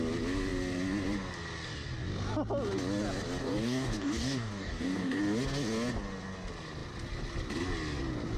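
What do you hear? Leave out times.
Yamaha YZ250 two-stroke dirt bike engine heard on board while riding, revving up and dropping back again and again with the throttle and gear changes.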